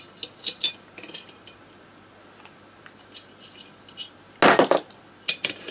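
Small metal clicks and clinks of nuts and washers being fitted onto the cylinder-head studs of a Motobécane AV89 moped engine, with a louder burst of metal clinks about four seconds in.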